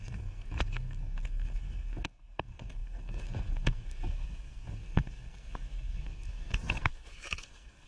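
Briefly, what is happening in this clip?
Jeep Wrangler crawling along a rutted, muddy dirt trail: a steady low rumble of engine and drivetrain, broken by frequent knocks and rattles as the body and mounted camera jolt over the ruts.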